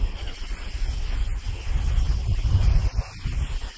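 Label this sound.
pressure washer spray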